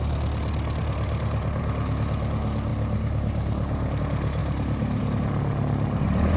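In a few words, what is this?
aircraft engine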